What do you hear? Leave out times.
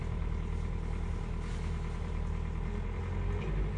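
Sailboat's engine running steadily close by as the boat is motored off the dock.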